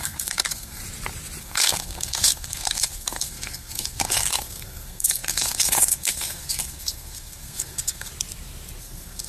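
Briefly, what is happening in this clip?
Kinder Joy packaging crinkling and tearing: a paper leaflet is handled and a foil lid is peeled off the plastic cup, in scattered short crackles and clicks.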